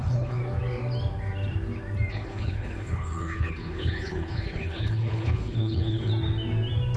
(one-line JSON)
{"title": "Brandheide, Hamm, Germany - street mix Brandheide...", "date": "2020-04-24 19:15:00", "description": "over the past six weeks, since the beginning of the lockdown and social distancing regulations, \"Brandheide radio\" goes on air for 30 minutes form some speakers in one of the gardens. here we are listening to the special street mix from a little further down the road; the birds in some large old trees here seem to enjoy tuning in too...", "latitude": "51.68", "longitude": "7.88", "altitude": "64", "timezone": "Europe/Berlin"}